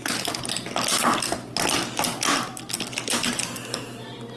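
Clicking and clattering of makeup items being picked up and set down while she reaches for a brush: about half a dozen sharp clicks in the first three and a half seconds, then quieter, over a low steady hum.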